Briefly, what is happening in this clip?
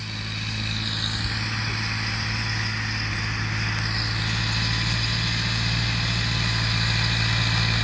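New Holland tractor's diesel engine running steadily while pulling a cultivator through dry soil, a constant low drone.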